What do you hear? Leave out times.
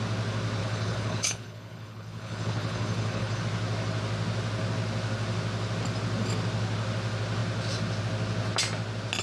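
Steady electrical hum of a welding machine: a strong low drone with overtones.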